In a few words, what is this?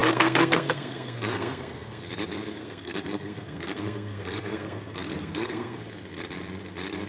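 car engine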